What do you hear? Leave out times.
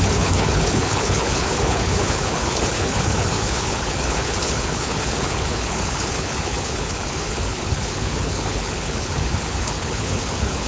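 Heavy rain falling steadily in an even hiss.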